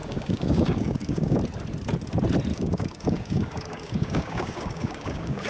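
Wind buffeting the microphone over choppy sea water slapping a small boat's hull: an uneven low rumble that gusts up and down, with small irregular knocks.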